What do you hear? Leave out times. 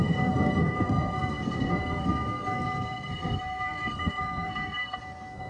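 Dutch level-crossing warning bells ringing steadily as the barriers lower for an approaching train.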